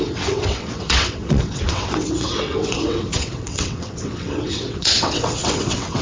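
A few sharp knocks and taps, the loudest about four and a half seconds in, over quiet room tone with faint voices in the background.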